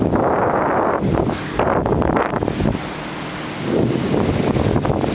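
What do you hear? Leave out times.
Wind rushing over the camera's microphone in flight under a towed parasail.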